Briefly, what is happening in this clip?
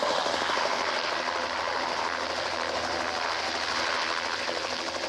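Bell 206 JetRanger helicopter hovering low and settling onto grass: a steady turbine whine under the fast, even chop of its two-blade main rotor.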